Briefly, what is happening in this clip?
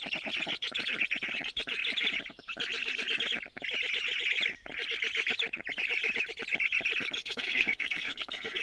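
Black stork calling: rapid pulsed calls follow one another almost without pause, broken by a few short gaps.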